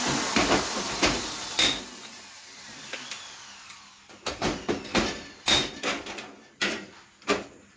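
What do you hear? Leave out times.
Cordless drill running on aluminium floor slats in two bursts.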